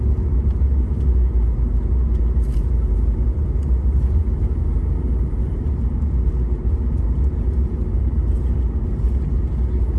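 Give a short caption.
Loud, steady low engine rumble with a constant droning hum, unchanging throughout.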